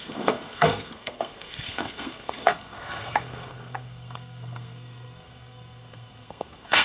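Fabric rustling and handling clicks as a dust cover is smoothed over a chair frame, then near the end a pneumatic upholstery stapler fires twice in quick succession, two sharp loud shots.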